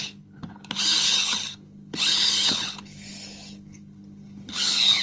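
Battery-powered electric pencil sharpener grinding a pencil in four short bursts, each about half a second to a second long, as the pencil is pressed into it, over a steady low hum. The pencil is slow to come to a point.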